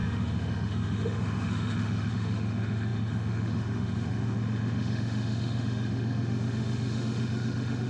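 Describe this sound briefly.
Diesel-electric freight locomotives passing at close range, their engines giving a steady low hum.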